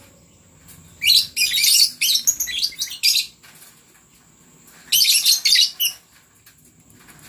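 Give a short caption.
A flock of lovebirds giving shrill, high-pitched chirps in short bursts.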